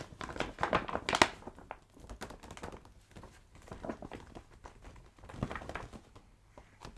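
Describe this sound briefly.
A glossy gift bag being handled and rubbed by hand close to the microphone, crinkling and rustling.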